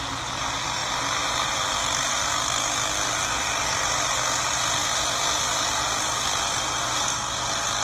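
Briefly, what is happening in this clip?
Several racing karts' small engines running at race speed, a steady continuous engine noise without breaks.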